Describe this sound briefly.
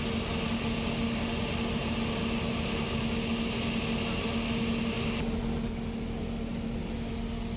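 A generator engine running steadily.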